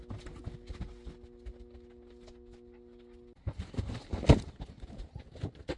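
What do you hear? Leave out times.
Footsteps and the knocks and scrapes of a large cardboard box being carried.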